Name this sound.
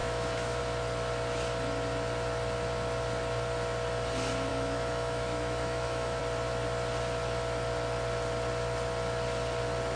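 machine hum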